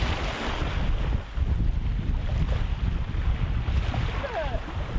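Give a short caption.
Wind buffeting the microphone in a steady, gusting rumble, with small waves washing on the shore.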